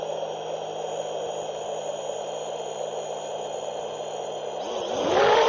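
FPV quadcopter's motors humming steadily at idle after arming, then spooling up about four and a half seconds in with a quickly rising whine that settles into a louder steady tone as the throttle comes up for takeoff.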